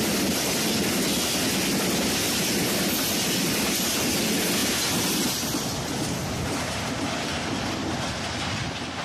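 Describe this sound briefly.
Passenger coaches of an express train passing at speed close by: a loud rush of wheel and rail noise with the clickety-clack of wheels over rail joints.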